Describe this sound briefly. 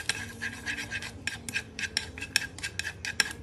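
Chopsticks tapping and scraping against a nonstick frying pan in quick, irregular clicks, stirring chopped scallions frying in a little oil.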